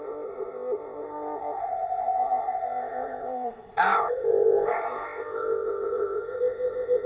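A Siberian husky and a person howling together: two long howls, the first held steady and then falling in pitch about three and a half seconds in, the second starting about half a second later and held steadily.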